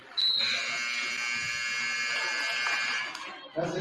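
Gym scoreboard buzzer sounding as the game clock hits zero at the end of the second period, marking halftime: one steady buzz of about three seconds that starts about half a second in and cuts off.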